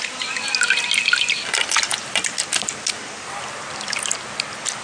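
Water splashing and dripping as a hand swishes and squeezes peeled prawns in turmeric water in a clay pot, washing them. Small sharp drips and splashes come thickest about two to three seconds in, then fewer.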